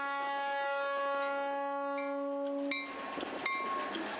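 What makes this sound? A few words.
train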